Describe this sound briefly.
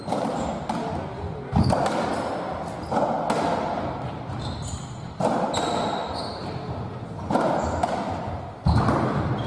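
A squash57 (racketball) rally in an enclosed squash court.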